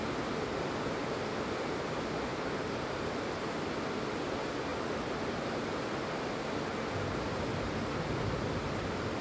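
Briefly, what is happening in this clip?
Steady rain falling, an even hiss with no thunder.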